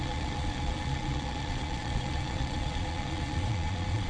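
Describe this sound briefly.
Mill-drill running steadily: a constant motor hum with a steady whine above it.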